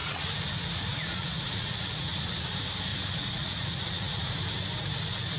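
Steady outdoor background noise with a low wind rumble on the microphone, and a faint click right at the start.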